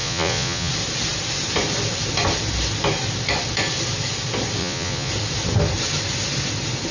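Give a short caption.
Fried rice sizzling in a wok while a wooden spatula stirs and turns it.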